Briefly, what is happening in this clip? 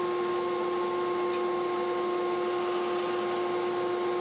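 Wood lathe running with a steady, unchanging whine as a chisel cuts the spinning wooden handle.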